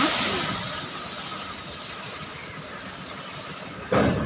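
Manufactured sand (M-sand) pouring out of a raised tipper truck body: a steady rushing hiss that slowly fades. About four seconds in, a single sudden loud thump.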